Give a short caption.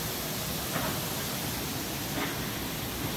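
Steady hiss of plant machinery around a low-level case palletizer.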